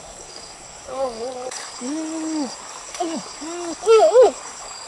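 A woman making a string of short 'ooh' sounds with pursed lips, each rising and falling in pitch, the loudest two close together about four seconds in. Insects buzz steadily in the background.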